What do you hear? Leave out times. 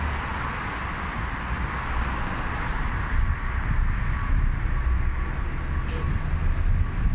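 City street traffic, with vehicles passing in a steady low rumble.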